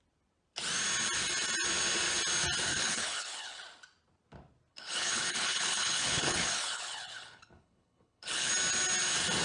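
Cordless drill with a 5 mm bit drilling a hole through a plastic wheelie-bin lid, run in three bursts of about three seconds each, the motor whine dropping as it winds down after each.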